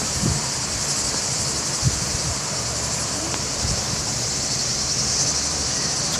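A steady, high-pitched chorus of cicadas, with a few brief low thumps of wind or handling on the microphone.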